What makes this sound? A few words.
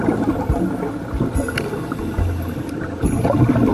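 scuba bubbles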